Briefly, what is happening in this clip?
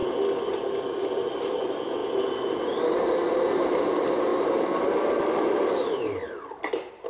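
Stand mixer's motor creaming butter with the paddle attachment.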